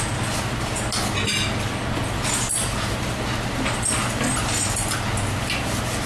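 Close-up eating sounds: scattered chewing and lip-smacking clicks, with a fork now and then clinking against a plate.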